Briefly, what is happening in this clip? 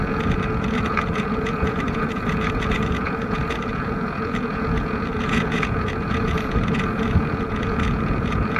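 A vehicle running steadily, with an even low rumble and a constant drone that does not rise or fall.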